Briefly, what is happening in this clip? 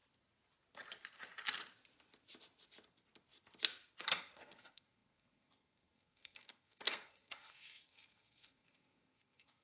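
Cardstock and adhesive-tape backing handled by hand: scattered paper rustles and scrapes.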